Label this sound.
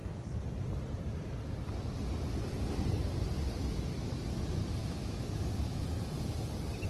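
ocean waves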